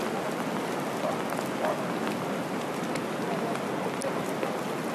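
Steady rain falling, with scattered sharp ticks of raindrops and one clearer tick about four seconds in.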